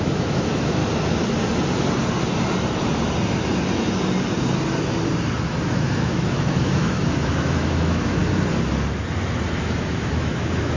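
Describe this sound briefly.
Street traffic.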